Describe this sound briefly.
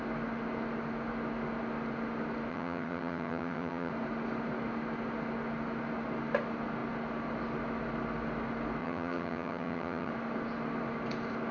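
TIG welding arc striking on a drive shaft joint.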